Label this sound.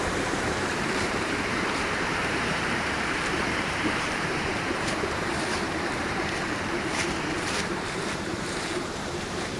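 creek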